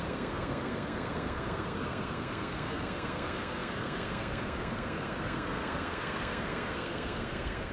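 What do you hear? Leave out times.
Ocean surf breaking and washing up the sand at the water's edge, with wind buffeting the microphone.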